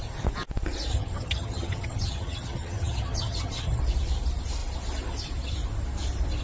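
Rural outdoor ambience: scattered short bird chirps over a steady high insect drone and a low background rumble. A click and a brief gap come about half a second in.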